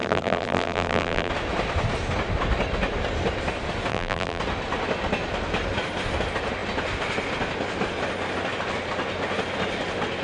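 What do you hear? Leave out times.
NS class 1200 electric locomotive 1202 hauling a train of Intercity carriages past, its wheels clicking steadily over the rails and points.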